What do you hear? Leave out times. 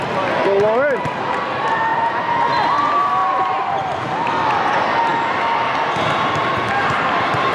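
Steady din of a large sports hall with volleyball matches on several courts: many voices and balls bouncing and being hit, heard as a stream of short knocks.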